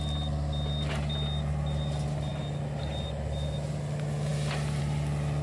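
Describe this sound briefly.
Yanmar mini excavator's diesel engine running steadily under working load as the arm and bucket move, with a few sharp knocks and cracks scattered through as the bucket strikes ground and palm debris.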